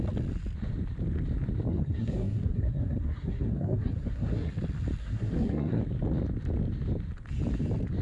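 Mountain bike rolling fast down a dirt trail. Heavy wind noise on the microphone mixes with tyre rumble and frequent rattling knocks over bumps and roots.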